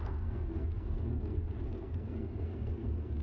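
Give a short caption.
Steady low rumble of wind and riding noise on a bicycle-mounted action camera's microphone.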